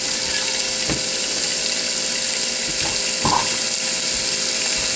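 Thin strips of steak sizzling steadily in a hot nonstick frying pan, with a few faint ticks.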